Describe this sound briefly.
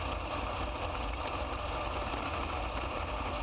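A 305 sprint car's V8 engine running hard at racing speed, heard from inside the open cockpit: a loud, steady drone with little change in pitch.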